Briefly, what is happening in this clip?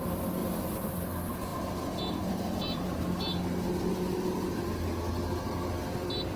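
Kubota DC-93 Extra combine harvester working at close range, cutting and threshing rice: a loud, steady low drone of engine and threshing machinery with chopped straw being thrown out the back.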